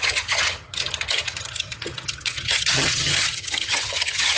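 Clear plastic wrapping film crackling and crinkling as it is slit with a utility knife and pulled off by hand, loudest about three seconds in.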